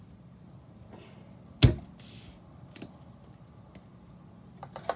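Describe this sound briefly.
Plastic magnetic building tiles clacking as they snap together.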